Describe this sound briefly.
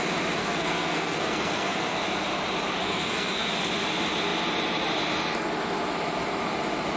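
Stationary locomotive running at the platform: a loud, steady mechanical drone and hiss that does not let up.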